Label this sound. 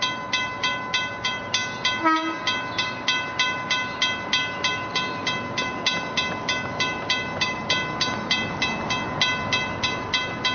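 crossing bell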